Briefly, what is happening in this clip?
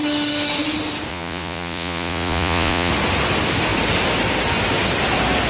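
Loud, steady rushing of staged flood water pouring across an attraction's earthquake set.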